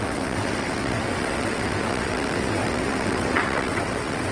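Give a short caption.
Forklift engine running steadily, with a few short knocks of wooden blocks being handled.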